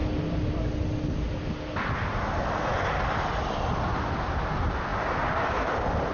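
Vehicle road noise: a steady low rumble. About one and a half seconds in, a loud rushing hiss suddenly joins it.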